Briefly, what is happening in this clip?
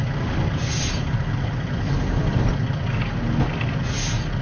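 A steady low rumble overlaid with short, sharp hissing bursts.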